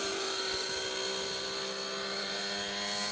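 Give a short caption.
Thunder Tiger Raptor 90 radio-controlled helicopter in flight: its two-stroke nitro glow engine and rotors run steadily.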